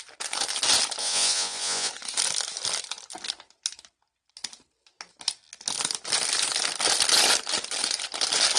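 Clear plastic bag crinkling as hands handle it and pull at its top to open it, in long stretches of dense crackle broken by a short pause about halfway through.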